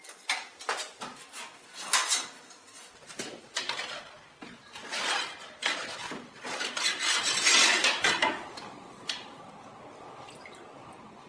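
Ceramic tiles clinking and scraping against one another as they are handled and lifted out of a stack in a tub: a run of sharp clacks, busiest in the middle, then dying away to quiet near the end.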